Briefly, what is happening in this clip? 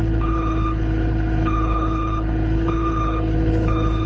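Cat 259D compact track loader's diesel engine running steadily under load while it works its grapple, with its back-up alarm beeping in runs of regular beeps.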